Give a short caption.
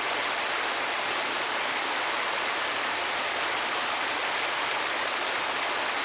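Small waterfall cascading over boulders: a steady, unbroken rush and splash of falling water, mostly high-pitched with little deep rumble.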